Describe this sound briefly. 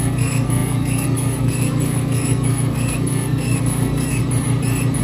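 Epilog Fusion M2 40 laser cutter raster-engraving wood.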